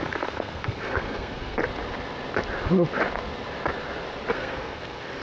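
Footsteps of a walker on a stony forest trail: irregular short sharp steps, about one or two a second, over a faint steady hiss.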